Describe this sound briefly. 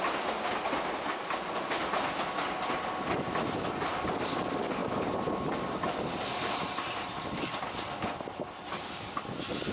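Tobu 8000 series electric train running past on the station tracks: wheels clacking over rail joints under a steady rumble.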